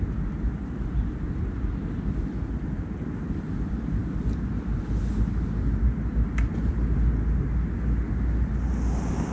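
Wind buffeting the microphone: a steady low rumble, with a faint click near six and a half seconds in.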